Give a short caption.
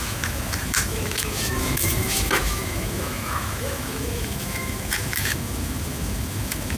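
Nati 12V cordless screwdriver being handled, with scattered clicks and knocks.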